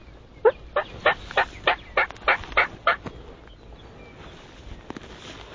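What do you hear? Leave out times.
Turkey calling.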